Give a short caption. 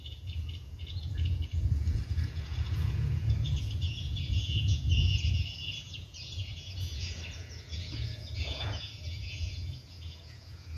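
Outdoor ambience: small birds chirping and insects trilling in short high bursts, over a steady low rumble.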